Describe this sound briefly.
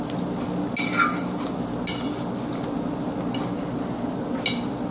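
Metal fork clinking against a dinner plate while food is picked up: a handful of light, sharp clicks spread out.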